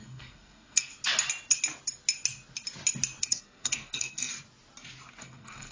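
Metal cutlery clinking against plates and cups at a meal: a quick, irregular run of sharp clinks with short ringing, starting about half a second in and dying away near four and a half seconds in.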